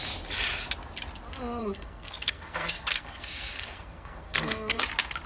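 A struggle between men: clothing rustling and brushing with short knocks and scrapes, and strained grunts, one falling cry about one and a half seconds in and another about four and a half seconds in.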